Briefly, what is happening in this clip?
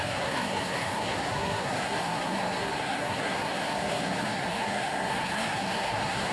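Bobcat 753 G-Series skid steer loader's Kubota diesel engine running steadily as the machine drives around.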